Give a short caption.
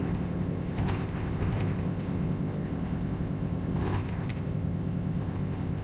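Car driving on a city road, heard from inside the cabin.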